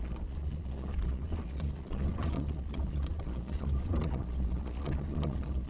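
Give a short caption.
Kayak paddling: the paddle blades splash into the water now and then, over a steady low rumble of wind on the microphone.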